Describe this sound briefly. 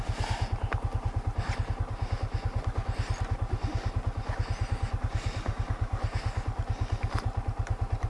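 Yamaha Vixion's single-cylinder four-stroke engine idling steadily at a standstill.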